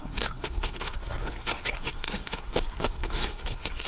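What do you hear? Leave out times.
Knife blade scraping the scales off a black crappie from tail to head, a rapid run of short scratchy strokes. Water laps at the rocky shore underneath.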